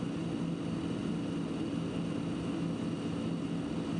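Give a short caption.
Boeing 767-300's jet engines heard from inside the cabin over the wing during the climb: a steady, unchanging drone with a low hum held at a constant pitch.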